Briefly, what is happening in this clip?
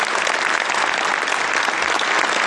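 Audience applauding.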